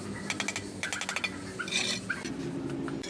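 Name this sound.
trowel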